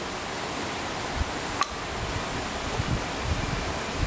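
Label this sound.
hammer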